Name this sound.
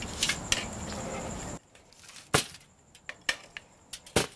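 tongs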